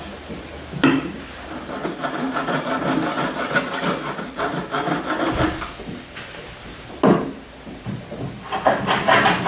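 Flush cut saw trimming end-grain cherry wedges flush with the box side in quick rasping strokes. A single sharp knock comes about halfway through, and near the end a hand plane cuts across the half-lap dovetails in rapid strokes.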